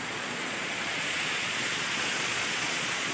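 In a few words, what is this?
waterfall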